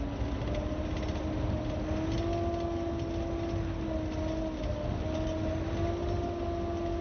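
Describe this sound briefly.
Sherp amphibious ATV's Kubota diesel engine and drivetrain running steadily, heard from inside the cab as it moves through lake water, with a constant mid-pitched whine over a low rumble.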